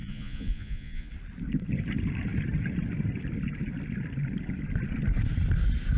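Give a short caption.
Scuba diver's regulator heard underwater.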